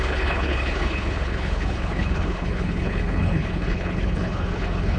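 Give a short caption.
Steady low mechanical drone of an idling heavy vehicle engine, with a thin, high, steady tone above it.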